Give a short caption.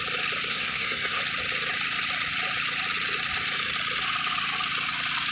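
Small engine of a water-well drilling rig running steadily, with a constant hiss over it.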